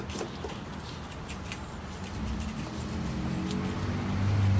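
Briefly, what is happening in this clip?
Knives clicking and scraping as spines are trimmed off nopal cactus pads on cutting boards.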